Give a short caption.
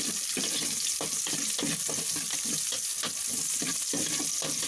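Garlic and onion sizzling in hot oil in a metal pot, with a metal spatula repeatedly scraping and knocking against the pot as they are stirred.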